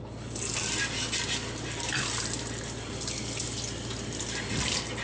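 Water from a kitchen tap running into the sink and splashing over hands and a wet paper page as it is rinsed. It starts about half a second in.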